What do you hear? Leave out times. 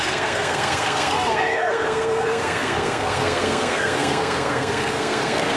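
Several dirt-track modified race cars' V8 engines running hard around the oval, a steady drone of overlapping engines whose pitch rises and falls as cars pass through the turns.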